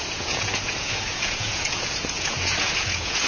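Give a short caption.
Dry bamboo stems and brush crackling and snapping as they are pulled and broken by hand, in scattered cracks.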